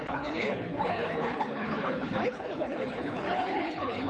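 Many people talking at once: a steady hubbub of overlapping conversation in a busy dining room, with no one voice standing out.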